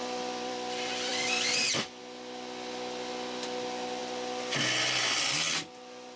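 Cordless drill driving screws into 2x4 framing lumber. The motor whine grows louder as a screw sinks in and stops about one and a half seconds in. It then runs again, with a louder stretch around four and a half seconds in, and fades out near the end.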